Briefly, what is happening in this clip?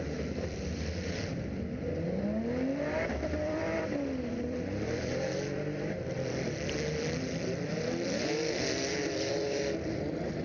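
Demolition derby car engines revving up and down hard, recorded on board, with several engines rising and falling in pitch over one another. Several bursts of rushing noise break in over the revving.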